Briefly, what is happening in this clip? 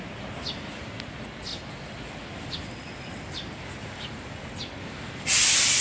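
Eurasian tree sparrows chirping now and then over a steady low hum of traffic.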